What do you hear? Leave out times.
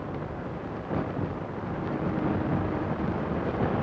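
Diesel railcar accelerating from rest.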